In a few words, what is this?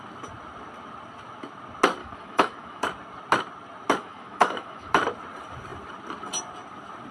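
steering column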